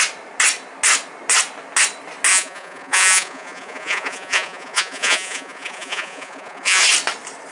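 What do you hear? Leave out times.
A freshly sharpened cleaver slicing repeatedly through a held sheet of magazine paper as a sharpness test.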